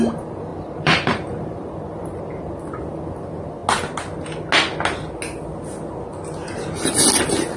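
Sharp clicks and knocks of tableware being handled: half a dozen separate taps over the first five seconds, then a short clatter near the end.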